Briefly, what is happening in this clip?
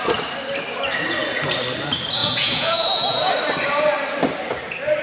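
Basketball game in a large echoing gym: a ball bouncing on the hardwood court among the voices of players and onlookers. Quieter during the free-throw setup.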